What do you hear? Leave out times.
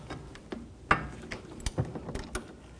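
Metal tool clicks and clinks from a socket, long extension and wrench working the bolts of a CV axle's inner joint flange.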